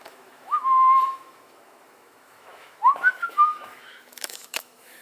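A person whistling two short notes, each sliding up and then held, about a second and two and a half seconds in. Near the end come a couple of sharp clicks.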